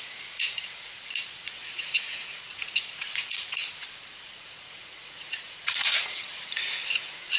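Small, sharp metallic clicks and ticks of a small screwdriver working tiny screws into a graphics card's metal mounting bracket, irregular and spaced about half a second to a second apart. A short stretch of softer rustling handling noise comes about five and a half seconds in.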